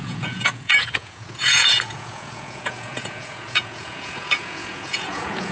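Rusty flat steel bars clinking and scraping as they are handled, with a few sharp clinks and a louder scrape about one and a half seconds in.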